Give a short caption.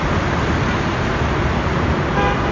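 Steady road traffic of motorbikes and cars passing on a multi-lane city street, with a few short horn beeps.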